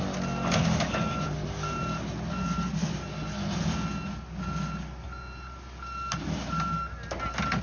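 Case 721F wheel loader's backup alarm beeping steadily, about one and a half beeps a second, over the running of its diesel engine as it backs up with a car slung from its bucket, with a few sharp clanks.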